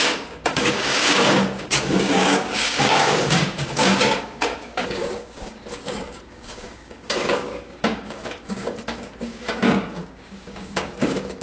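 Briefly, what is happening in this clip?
Thin galvanized sheet-metal duct pipe being handled and joined. The crimped ends of 6-inch round duct sections scrape and slide over one another and onto a duct tee, with irregular clanks and knocks of the metal.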